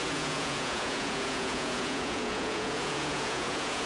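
Engines of racing pickup trucks running at speed on a dirt oval, a loud, steady drone of more than one engine.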